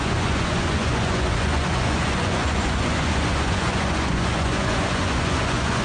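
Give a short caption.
Tiered stone fountain: water cascading down stepped terraces and thin jets arcing into shallow pools, making a steady splashing.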